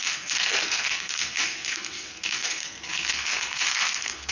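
Small clear plastic bags of diamond painting drills crinkling and rustling as they are handled and sorted, in an irregular run of short crackly rustles.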